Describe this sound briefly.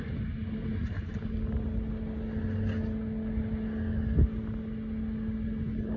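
Engine of a crashed 2002 Chevrolet pickup running with a steady hum as the truck creeps up the ramps onto a float trailer.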